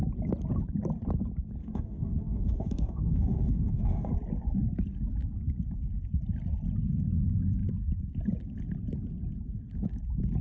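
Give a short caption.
Muffled underwater noise picked up by a submerged phone microphone: a dull, low water rumble that swells and eases slowly, with faint scattered ticks.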